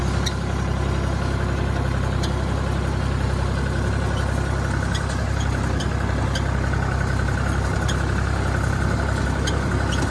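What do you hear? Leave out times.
Universal 445 tractor's diesel engine running steadily under way, heard from inside the cab, with a steady high whine and scattered light clicks over it.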